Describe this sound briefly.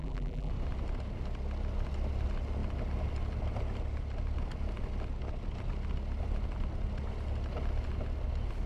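BMW R1200GS flat-twin engine running steadily as the motorcycle is ridden along a dirt road, mixed with continuous low wind rumble on the microphone.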